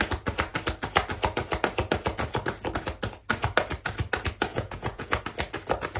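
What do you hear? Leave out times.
A deck of tarot cards being shuffled by hand.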